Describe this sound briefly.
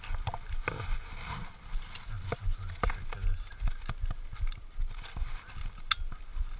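Low rumbling buffeting and rubbing noise on a body-worn GoPro's microphone, with scattered sharp clicks and scrapes.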